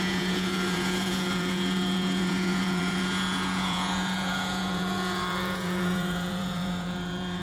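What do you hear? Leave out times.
Radio-controlled scale Bell 212 (Huey) helicopter model running, its engine and rotor giving a steady drone with a higher whine above it. It grows fainter as it flies away.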